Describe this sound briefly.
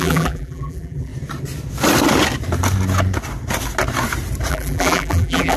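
Carded Matchbox die-cast cars being flipped and pulled through by hand in a cardboard display tray: plastic blisters and card backs clacking and rustling in quick irregular clicks.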